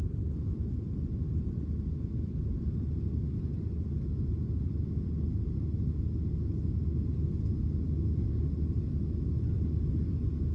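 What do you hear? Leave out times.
Cabin noise of a Boeing 737-800 during take-off and initial climb, heard from a seat over the wing: its CFM56-7B turbofans at take-off thrust make a steady, loud low rumble with a faint high whine above it.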